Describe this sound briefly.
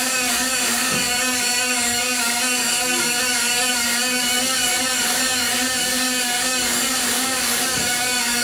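Aluminium MIG welding arc from a robotic torch running a continuous bead on an aluminium radiator: a steady buzz over a dense high hiss.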